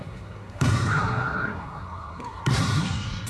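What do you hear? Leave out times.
A volleyball rally: about six sharp slaps of the ball being served, struck and landing on the hard court floor, each one echoing in the big gym hall.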